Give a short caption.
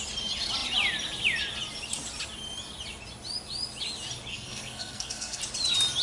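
Oriental magpie-robin singing: high, sweeping whistled notes in repeated phrases.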